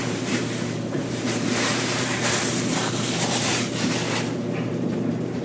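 Plastic produce bag rustling as groceries are handled and put away, over a steady low hum. The rustling fades about four and a half seconds in.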